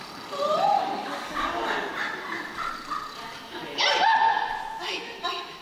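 A woman's voice making wordless, pitch-gliding exclamations: a rising cry about half a second in, then a louder cry that jumps up and is held for about a second, about three and a half seconds in.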